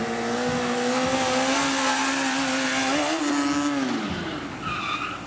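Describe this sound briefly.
Stunt motorcycle engine held at high revs.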